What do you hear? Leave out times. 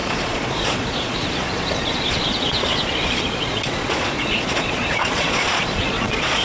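Small birds chirping on and off over a faint, steady outdoor hiss, with scattered sharp clicks.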